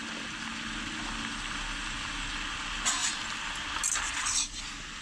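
Shrimp and mushrooms sizzling in a pan, a steady hiss, with a few scrapes and clinks of a utensil stirring from about three seconds in.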